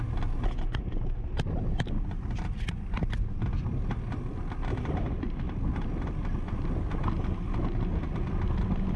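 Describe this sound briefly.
Wind buffeting the microphone of a camera riding on a moving bicycle, a loud steady rumble, with frequent small clicks and rattles from the bike rolling over the paving joints.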